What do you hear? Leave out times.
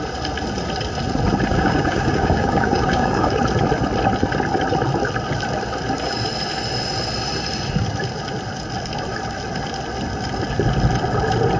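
Muffled underwater noise picked up by an action camera in its waterproof housing.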